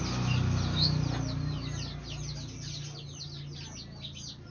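Chickens in the background: a steady run of short, high, falling chirps like chicks peeping, with one louder chirp about a second in, over a low steady hum.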